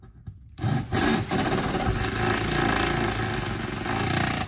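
Cordless impact driver running hard and fast, driving a self-tapping bolt into a pre-drilled steel ceiling beam. It starts about a second in and cuts off just before the end.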